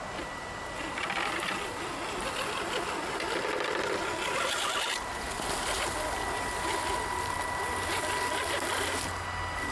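Axial SCX10 Dingo RC crawler's electric motor and drivetrain running with a thin steady whine as it crawls through grass and brush, the whine stronger in the second half. Several short bursts of rustling and crackling come as the truck pushes through the vegetation.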